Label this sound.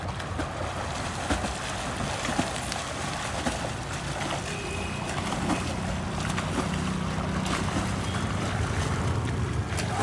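water splash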